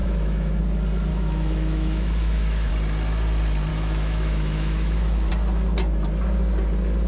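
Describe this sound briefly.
Diesel engine of earthmoving machinery running steadily with a deep rumble.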